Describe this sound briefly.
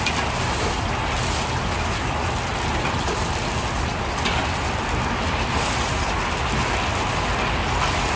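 Hot oil sizzling and bubbling steadily in an iron wok as green peas are oil-blanched, with a few sharp clinks of a metal ladle against the wok.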